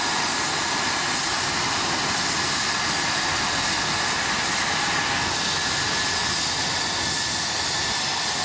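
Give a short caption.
Eurocopter EC 135 twin-turbine helicopter running on the ground before takeoff: a steady turbine and rotor noise, with a high turbine whine that slowly rises in pitch.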